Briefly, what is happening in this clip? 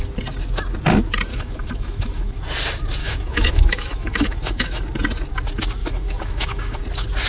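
Close-miked eating of instant noodles: noodles slurped up in several strong sucks, between them chewing and many sharp mouth and chopstick clicks.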